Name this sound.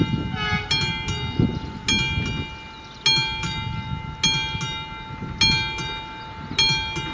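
crossing bell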